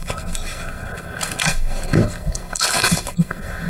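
Plastic trading-card pack wrapper being torn open and handled, faint: a couple of short crackles, then a longer crinkling tear near the end.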